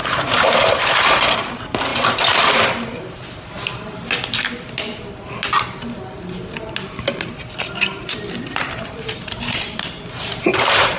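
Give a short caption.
Hard plastic parts of an HO-scale model building kit being handled and fitted together: stretches of clattering and rattling.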